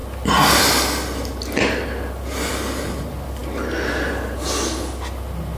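Heavy breathing of a man straining to hold flexing poses: a long forceful exhale about half a second in, a sharp click just after it, then three softer breaths.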